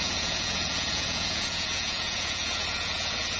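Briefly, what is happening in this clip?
Homemade band sawmill running steadily while its blade rips a log slab lengthwise into battens: a constant low hum with an even hiss of cutting over it.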